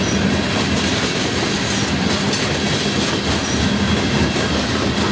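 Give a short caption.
Loaded coal hopper cars rolling slowly past, with steel wheels squealing on the rails and a steady rumble and clatter.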